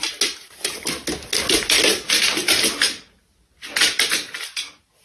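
Dog's claws clicking rapidly on a hardwood floor as it moves about, in two spells: a long run of quick taps, then a shorter one about three and a half seconds in.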